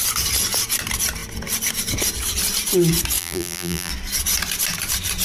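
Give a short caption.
A metal spoon beating raw egg in a stainless steel bowl: quick, continuous scraping strokes of the spoon against the bowl.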